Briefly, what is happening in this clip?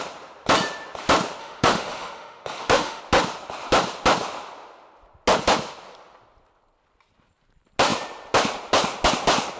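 A semi-automatic pistol fired in fast strings of shots, many in quick pairs, each shot trailing off in echo. A few quieter shots come first.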